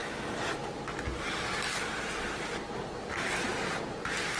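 A plastic straightener tool rubbed hard across the film-covered surface of a diamond-painting canvas in a few separate strokes, faint scraping swishes, pressing out an air bubble trapped under the canvas.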